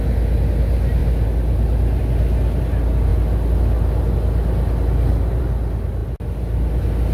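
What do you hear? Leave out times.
Steady rumble of a ferry under way: its engine running, with water rushing past the hull and wind on the microphone.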